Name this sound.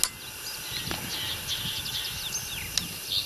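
bird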